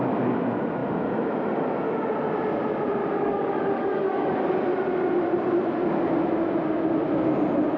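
Saint Petersburg metro train pulling into the platform, its motor whine slowly falling in pitch as it slows to a stop.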